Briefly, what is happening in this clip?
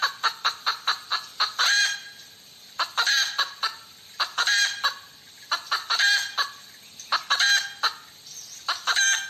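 Hen cackling.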